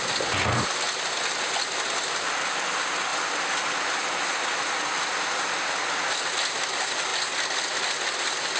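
Sulzer Rüti weaving looms running together in a mill shed: a steady, dense mechanical clatter, with a single thump less than a second in.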